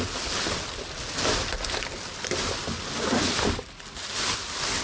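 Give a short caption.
Plastic rubbish bags being handled and rummaged through, rustling and crinkling in irregular bursts, with a few low thumps.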